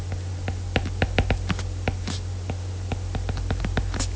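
A stylus tip tapping and clicking on an iPad's glass screen while handwriting, with irregular light ticks several times a second and a few brief scratchy strokes, over a steady low hum.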